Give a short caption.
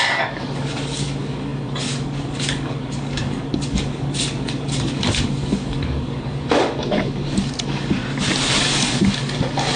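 Dishes and cutlery clinking and clattering as someone works at a kitchen counter.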